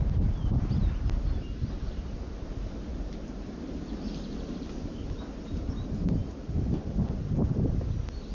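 Wind rumbling on the microphone, with irregular hollow knocks of footsteps on a wooden boardwalk and a louder thump near the end.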